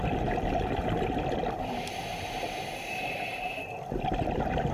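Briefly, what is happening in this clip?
Scuba diver breathing through a regulator underwater.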